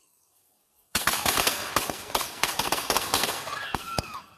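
A 50-shot firework cake going off on the ground. After about a second of silence it starts suddenly with a dense, rapid run of bangs and crackles, and near the end a few short whistles rise and fall in pitch.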